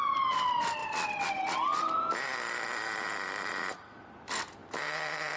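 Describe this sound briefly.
A new 1/8-scale nitro buggy engine, heavily primed, firing up on start-up: it sputters with sharp pops while its pitch swoops up and down as it catches. After a short break it runs steadily at a high, even pitch.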